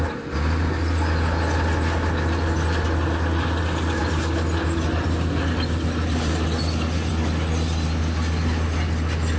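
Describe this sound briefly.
Heavy bulldozer diesel engine running steadily with a deep drone.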